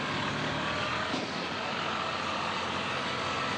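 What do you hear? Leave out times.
Farm tractor engine running as it drives past, a steady low hum under loud even hiss.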